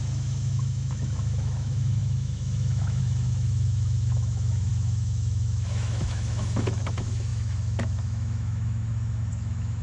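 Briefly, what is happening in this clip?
A steady low hum from a small motor.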